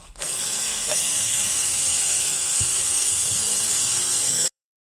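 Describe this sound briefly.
Makita cordless drill boring a pilot hole with a twist bit into a wooden three-layer board.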